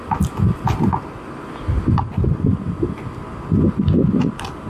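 Basketball bouncing on an asphalt court: a handful of sharp smacks at irregular intervals, with scattered low thuds between them.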